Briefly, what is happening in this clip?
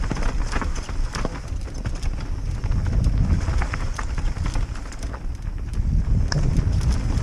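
Mountain bike descending a rough, rocky trail: a continuous low rumble of tyres over rock and dirt with dense, irregular clattering from the chain and frame as the bike hits the bumps.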